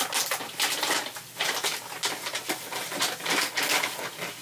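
Packaging rustling and crackling in a run of irregular crinkles and clicks as a mailed package is opened by hand.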